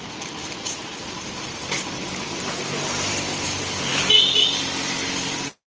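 Street traffic with a motor vehicle's engine growing louder from about two seconds in as it passes close, and a brief high chirp about four seconds in. The sound cuts out completely near the end.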